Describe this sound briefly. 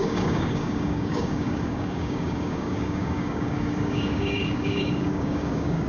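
Bus stand ambience: buses' diesel engines running with a steady low rumble and hum.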